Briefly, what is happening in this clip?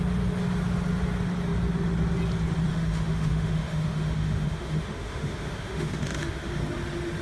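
VW LT 4x4 van's engine running at a steady pitch as the van drives through shallow water and out onto muddy sand.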